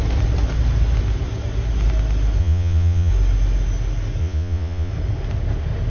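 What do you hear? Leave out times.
Inside a semi-truck cab on the road: a steady low engine and road rumble.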